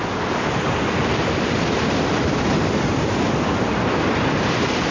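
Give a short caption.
Sea surf washing onto a beach, with two long swells of breaking waves.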